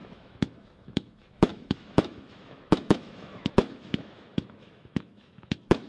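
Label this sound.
firework cake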